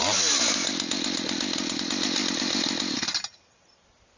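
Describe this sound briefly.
Gas chainsaw cutting a log: the engine revs up to a steady high pitch, drops back to a rough, pulsing idle.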